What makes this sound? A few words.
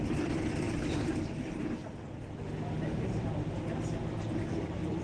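bus engine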